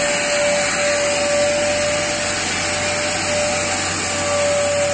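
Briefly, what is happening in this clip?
Catalytic converter cleaning machine running steadily: a constant whirring hiss with a steady mid-pitched whine over it, unbroken throughout.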